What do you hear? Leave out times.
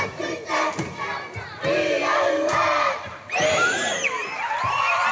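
A children's kapa haka group performing a haka: a rhythmic shouted chant punctuated by slaps and stamps.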